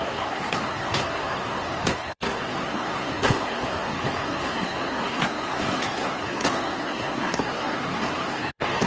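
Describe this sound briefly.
A bush knife chopping into wood and brush.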